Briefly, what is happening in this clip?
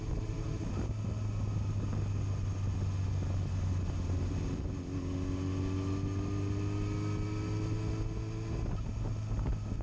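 Sport motorcycle engine heard from the rider's seat while riding, the revs climbing in several long pulls through the gears.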